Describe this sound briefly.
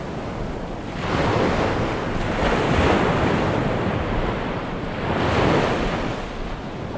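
Ocean surf.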